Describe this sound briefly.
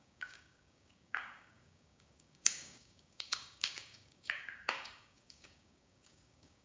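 A small plastic slime container being handled and its slime squeezed out: a string of separate sharp plastic clicks and short wet squelches.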